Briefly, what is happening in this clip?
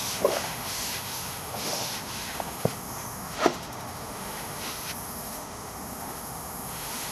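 Evening insect chorus.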